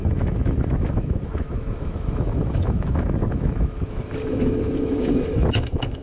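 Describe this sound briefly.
Golf cart driving along a rough dirt track: a low rumble with wind buffeting the microphone, and sharp knocks and rattles as it goes over bumps.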